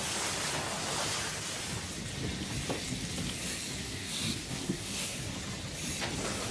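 A large building fire burning with a steady rush and dense crackling.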